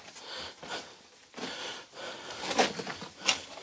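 A person breathing and shuffling over loose rubble inside a cramped rock tunnel, in uneven short bursts, with a sharper scrape about three and a half seconds in.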